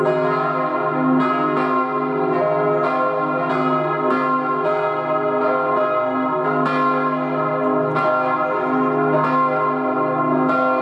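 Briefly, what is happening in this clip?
The four swinging church bells of St. Oswald in Zug (tuned c', e-flat', f' and a-flat', cast 1897 by H. Rüetschi of Aarau) ringing together in a full peal.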